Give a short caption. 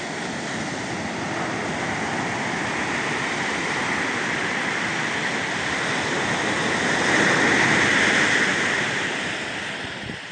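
Ocean surf breaking on a sand beach.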